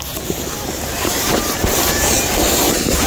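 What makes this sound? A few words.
sled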